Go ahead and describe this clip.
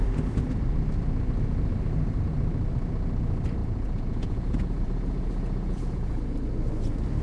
Car door open, key, engine
automobile, car, close, closing, door, drive, engine, key, motor, open, opening, vehicle